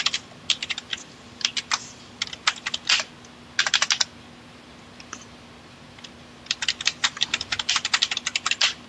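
Typing on a computer keyboard, entering a username and password at a login prompt. There are short runs of keystrokes, a pause of about two seconds midway, then a quicker, denser run near the end.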